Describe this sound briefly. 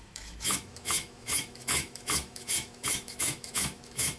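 A chisel paring wood in a beech plane body: scattered light cuts and scrapes.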